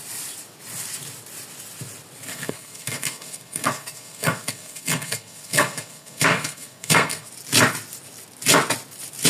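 Kitchen knife chopping fresh parsley leaves on a bamboo cutting board: a run of sharp, uneven strikes, roughly two a second, starting about three seconds in after some quiet rustling of the leaves.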